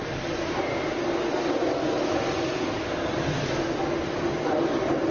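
Gimson steam beam engines running together: a steady mechanical rumble, with steam hiss that swells and fades.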